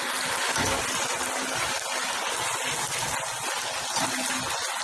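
Bhatura (a deep-fried bread) frying in hot oil, a steady sizzle as the dough puffs up. There is one light tick just under a second in.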